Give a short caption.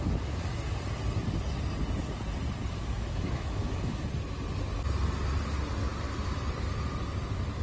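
Diesel engines of excavators and dump trucks running, a steady low rumble.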